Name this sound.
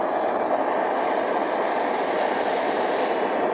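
propane torch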